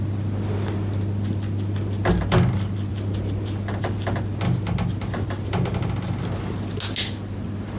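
A guinea pig eating food from a hand, giving small, crisp chewing ticks that come in runs. Scattered clicks sound throughout, and two sharp, loud clicks come close together near the end, over a faint steady low hum.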